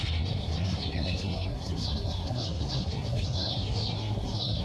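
Small birds chirping repeatedly in short, high notes, over a steady low rumble.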